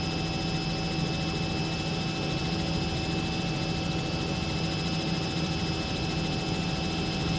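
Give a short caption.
Robinson R66 turbine helicopter in steady forward flight, heard inside the cockpit: a constant drone of the rotor and Rolls-Royce RR300 turboshaft engine, with several steady high whines laid over it.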